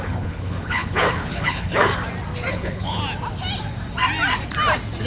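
A dog barking several times in short, sharp barks, mostly in the first half, over the talk of people nearby.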